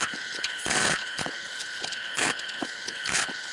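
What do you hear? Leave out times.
Small Lincoln Handy MIG welder arc-welding rusty car-body sheet steel.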